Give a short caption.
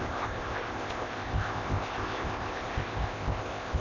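Steady rain falling, an even hiss of drops on surfaces.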